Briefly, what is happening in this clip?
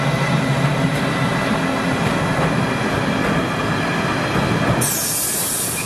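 Siemens Vectron electric locomotive approaching and passing with a freight train of flat wagons.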